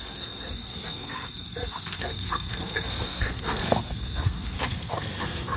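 Two dogs playing in grass: faint, scattered scuffles and soft dog sounds, with a steady high-pitched insect drone behind them.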